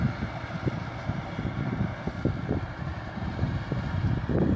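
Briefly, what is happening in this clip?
Deutz-Fahr Agrofarm 115 tractor engine running steadily under load while pulling a plough.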